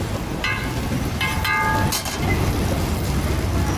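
Steady low rumble of street traffic, with a few short ringing metallic clinks in the first two seconds and a sharp tap just after, from a metal spatula working roti on a flat steel griddle.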